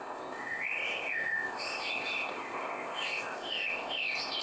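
Small birds chirping: a few short whistled phrases, then a run of quick falling chirps, about three a second, in the second half. A single sharp click about halfway through.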